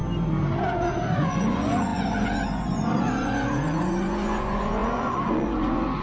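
Drift cars sliding through a corner: several engines revving hard, their pitch rising and falling as the drivers work the throttle, over the hiss and squeal of tyres spinning and sliding sideways.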